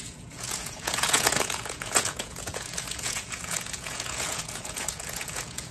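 Plastic packaging crinkling and rustling as it is handled, likely the small bags of diamond painting drills, with a louder stretch of crinkling about a second in and a sharp tick a little after two seconds.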